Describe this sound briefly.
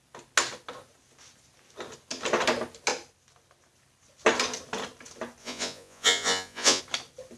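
Irregular clattering, clicking and scraping of metal parts being handled in several bursts as a shaft fitted with new rubber bellows boots is worked back through a Snapper rear-engine rider's frame.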